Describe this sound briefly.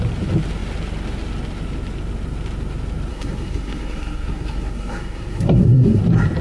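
Gusts of wind buffeting the car, heard from inside the cabin as several low swells of noise.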